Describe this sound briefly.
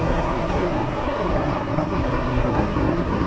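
MTR M-train electric multiple unit running at speed, heard from inside the car: a continuous rumble of wheels on rail under a steady hum.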